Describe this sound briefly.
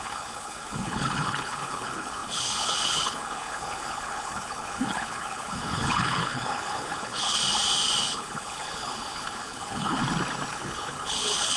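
Scuba diver breathing through a regulator underwater.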